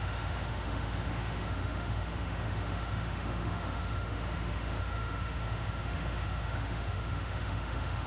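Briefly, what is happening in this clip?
Sikorsky/Erickson S-64 Air-Crane heavy-lift helicopter running on the ground with its rotors turning: a steady, loud beat of rotor and turbine noise with a constant high whine over it.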